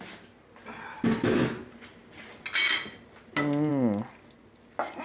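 Cookware clattering as a wooden spoon works macaroni in an enamelled pan on a gas stove: two sharp knocks about a second in, a ringing clank near the middle, and a smaller knock near the end. A brief wordless voice sounds in between.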